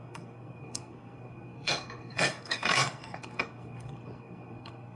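Metal spoon and chopsticks clinking against ceramic plates and bowls: a couple of light taps, then a cluster of louder clinks about two to three and a half seconds in.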